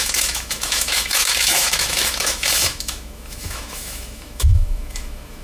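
Foil wrapper of a Pokémon TCG booster pack crinkling and tearing open: a dense run of crackles for about three and a half seconds. A single low thump follows a little after four seconds in.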